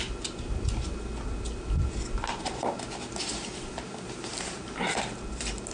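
Scattered sharp clicks and taps of a plastic powder tub being handled, its lid pressed back on, with a few soft rustles in between.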